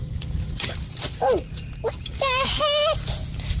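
A young girl's high-pitched vocal effort noises as she tugs a maple sap spile out of a tree: a few light clicks, then a short falling sound, then a longer sound with a wavering pitch about two and a half seconds in.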